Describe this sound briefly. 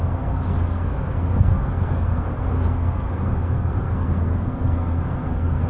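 Steady low rumble of road and engine noise inside a moving car's cabin.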